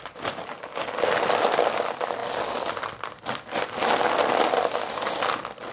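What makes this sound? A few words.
chalk sticks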